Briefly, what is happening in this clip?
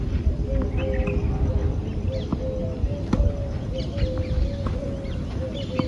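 Tennis balls struck by rackets in a rally, a few sharp pops.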